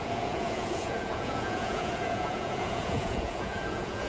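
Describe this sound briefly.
Kintetsu electric train running past the platform: a steady, loud rumble of wheels on rails, with a faint high whine running through it.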